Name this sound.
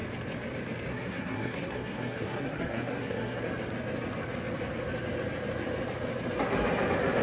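model train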